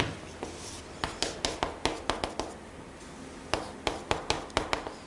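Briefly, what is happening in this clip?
Chalk writing on a chalkboard: quick runs of sharp taps and short scratches as the letters are stroked out.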